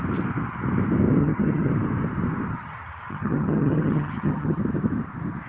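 Wind buffeting the microphone: a low, rumbling noise that rises and falls in gusts, easing off briefly about halfway through.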